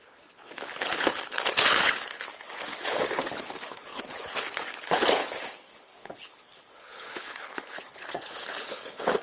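Cardboard and plastic packing being pulled off and crumpled by hand, in repeated bursts of rustling and crackling, loudest about two and five seconds in.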